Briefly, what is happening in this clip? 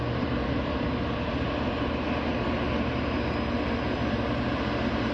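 Loram rail grinder's diesel engines running steadily as the machine rolls along the track toward the listener, a constant low engine hum under a broad mechanical noise.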